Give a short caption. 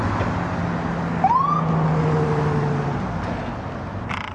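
Road traffic passing on a city street, cars and an ambulance going by, swelling and fading as each passes.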